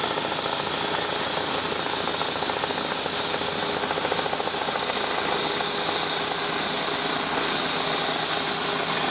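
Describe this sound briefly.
Air ambulance helicopter flying low overhead as it comes in to land.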